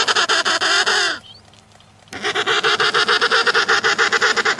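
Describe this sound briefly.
Emperor penguin calls.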